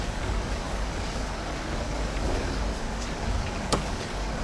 from/behind window, Mladinska, Maribor, Slovenia - light rain, pouring sounds of radio and nearby gym
25 April 2014, ~21:00